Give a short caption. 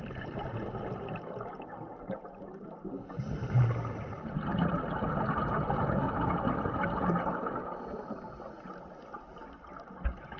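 Scuba diver breathing through a regulator underwater.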